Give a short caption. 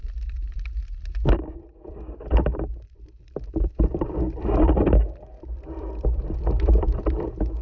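Underwater noise heard through a camera in a waterproof housing: a heavy low rumble with irregular swells of muffled sloshing and bubbling water, and a few sharp knocks.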